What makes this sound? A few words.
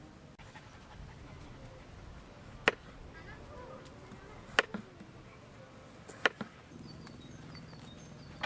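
knock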